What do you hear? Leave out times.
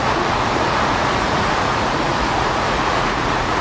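Hurricane-force wind and driving rain making a steady, loud roar of noise that does not let up.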